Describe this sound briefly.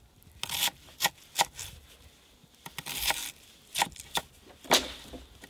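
Irregular sharp clicks, knocks and scrapes.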